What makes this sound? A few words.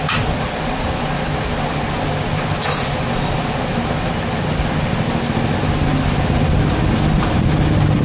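electrical connector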